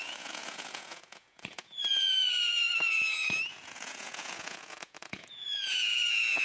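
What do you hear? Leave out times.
Winda 'Ghost Animal' 25-shot firework cake firing shot after shot.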